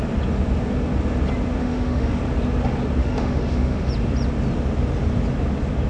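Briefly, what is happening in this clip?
Diesel engines of crawler excavators running steadily under load, a continuous low rumble.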